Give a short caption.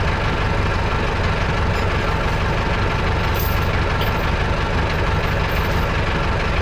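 Tractor engine running steadily.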